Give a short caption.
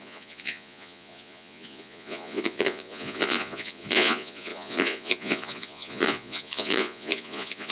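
Close-miked chewing of a thick cream with crunchy nut crumbs mixed in: many irregular crunches and clicks.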